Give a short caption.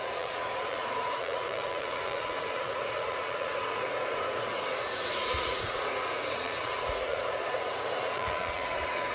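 Handheld hair dryer running steadily, blowing warm air over a dog's wet fur, with a thin steady whine over the rush of air.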